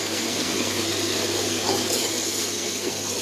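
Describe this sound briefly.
Steady drone of workshop machinery in a metal fabrication shop: an even hiss with a low hum underneath.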